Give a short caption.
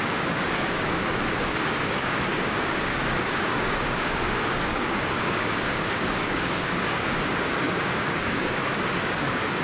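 Steady wind and rain noise outdoors: an even hiss with a little low rumble, unchanging throughout.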